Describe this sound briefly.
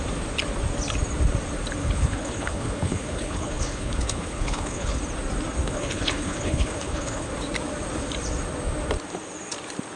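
Insects droning steadily at a high pitch.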